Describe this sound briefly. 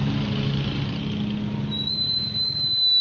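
Motor vehicle engines running at walking pace.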